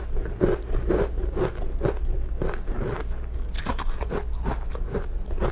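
Close-miked chewing of a crunchy sweet pastry with the mouth closed, a regular run of short munching crunches. From about three and a half seconds in, sharper crackling clicks join in.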